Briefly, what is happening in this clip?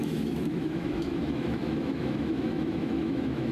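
Steady low roar of a commercial gas wok stove's high-pressure burners.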